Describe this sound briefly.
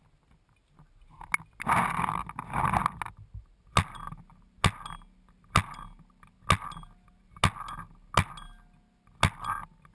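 Paintball markers firing: sharp pops scattered through.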